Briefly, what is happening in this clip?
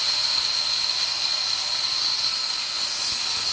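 Large sawmill band saw running and cutting through a log, a steady high-pitched whine over a hiss.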